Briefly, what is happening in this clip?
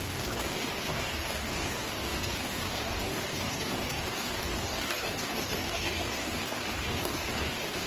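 Heavy rain falling steadily in a forest: an even hiss with a few sharper single-drop ticks standing out now and then.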